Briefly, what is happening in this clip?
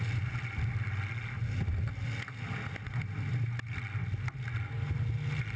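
Demolition derby car's engine running very loud through short open exhaust stacks that come straight up through the hood, revving up and down as the car drives.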